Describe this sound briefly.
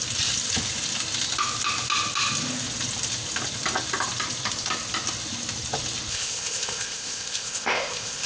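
Ground pork and onion sizzling in oil in a nonstick frying pan, with a spatula scraping and knocking against the pan as it is stirred.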